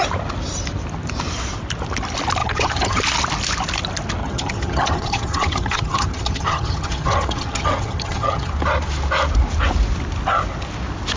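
A dog whining in short, high-pitched whimpers, repeated about every half second through the second half. There is a brief rush of noise about two and a half seconds in.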